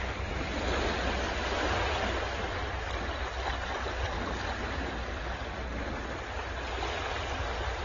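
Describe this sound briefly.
Steady rushing water noise, like surf or flowing water, swelling and easing a little, over a low steady hum.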